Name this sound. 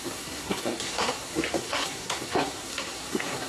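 swallowing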